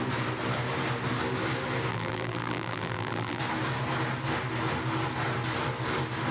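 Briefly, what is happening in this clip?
Ford 427 SOHC 'Cammer' V8 running steadily on an engine dyno, holding an even speed with no revving.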